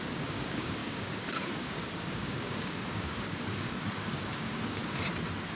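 Steady outdoor hiss of forest ambience, with a few sharp clicks, the loudest about one and a half seconds in.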